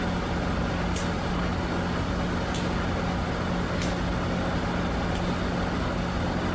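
Fresh parsley being picked off its stems by hand: three faint, crisp snaps spaced over a second apart, over a steady low hum.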